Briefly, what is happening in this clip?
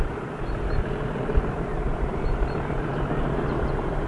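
Class 37 diesel locomotive's English Electric V12 engine hauling a test train, approaching and growing steadily louder.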